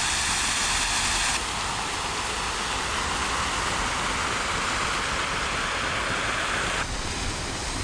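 The Perseus and Andromeda fountain running with its ninety or so jets: a steady rush of falling, splashing water. Its hiss turns duller about a second in and again near the end.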